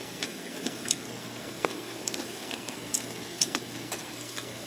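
Someone eating: irregular small clicks and taps of chewing and tableware, about one or two a second over faint room hiss.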